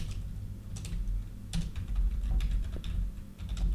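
Typing on a computer keyboard: a run of faint, irregularly spaced keystrokes.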